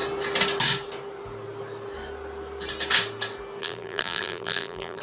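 Plastic parts of a Brother HL-2130 laser printer knocking and clicking as a grey plastic assembly is fitted onto the chassis by hand: a few sharp knocks, loudest about a second in and again about four seconds in, with lighter clicks between.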